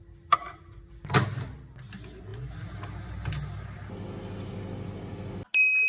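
Dial-timer microwave oven: a clack as the door shuts, a click as the timer knob is turned, then the oven runs with a steady hum. The hum cuts off suddenly and the timer bell dings once and rings out, signalling that heating is done.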